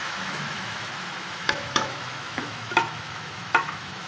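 A slotted metal spoon stirs boiled beef mince into onions and tomatoes frying in oil in a metal pot, over a steady light sizzle. In the second half the spoon strikes the side of the pot about five times with sharp clinks.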